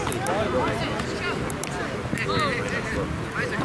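Voices of players and spectators calling out across an outdoor soccer field, with a few short sharp knocks among them.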